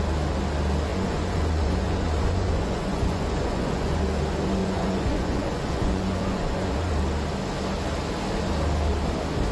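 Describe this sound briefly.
Steady hum and rush of a standing air-conditioned passenger train's equipment running.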